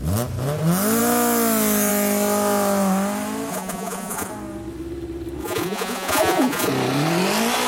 Sound effects > Vehicles
Rally Car Takeoff
2026 Noosa HillClimb Race, Various engines, V8, Rotary, Boxers. DPA lav mic, h5 Zoom,
takeoff, field-recording